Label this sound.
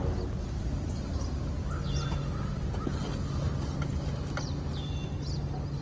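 bird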